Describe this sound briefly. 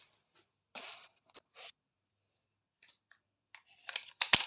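Shotgun shells being pushed one after another into the magazine tube through the loading port.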